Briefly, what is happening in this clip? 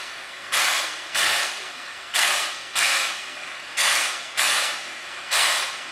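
Streamlined steam locomotive 242 001 working steam as it approaches.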